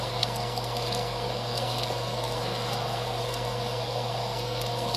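Steady low hum of a small electric motor running.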